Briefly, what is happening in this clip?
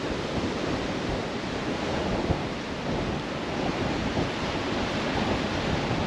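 Steady wash of sea surf breaking on a rocky shore, with wind buffeting the microphone.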